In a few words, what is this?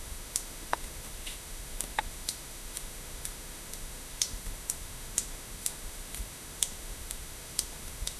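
clicks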